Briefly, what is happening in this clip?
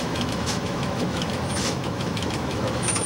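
Steady running noise of an FS E.656 electric locomotive hauling a train along the track.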